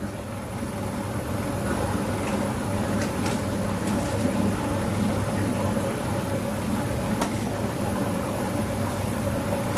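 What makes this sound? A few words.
running water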